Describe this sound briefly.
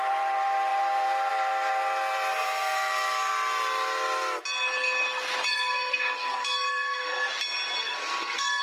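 Strasburg Rail Road No. 90, a 2-10-0 steam locomotive, blows its steam whistle in the grade-crossing pattern: long, long, short, long, each blast sliding slightly in pitch as it starts and stops. After the last blast the locomotive and its wooden coaches roll past close by, wheels clicking over the rail joints.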